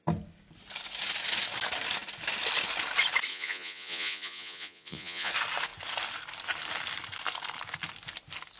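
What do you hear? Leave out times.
Aluminium foil crinkling and crumpling as gloved hands fold it up around seasoned garlic cloves.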